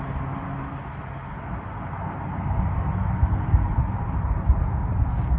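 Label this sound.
insect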